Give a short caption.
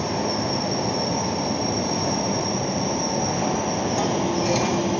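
100-ton rubber moulding hydraulic press running: a steady mechanical noise with a thin high whine through most of the first two-thirds.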